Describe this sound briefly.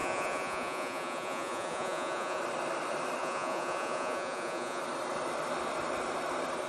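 Large electric heat gun running, a steady rush of blown hot air with a faint whine.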